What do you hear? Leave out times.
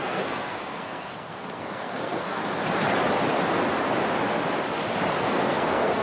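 Small ocean waves breaking and washing up a sandy shore.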